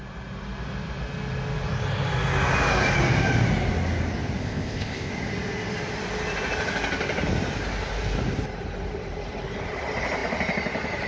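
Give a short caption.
Intermodal container freight train approaching and passing.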